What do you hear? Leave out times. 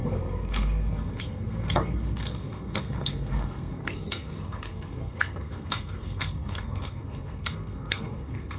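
Chewing and lip smacks of people eating rice with their hands, with many short, sharp clicks. There are also soft sounds of fingers working rice on steel plates.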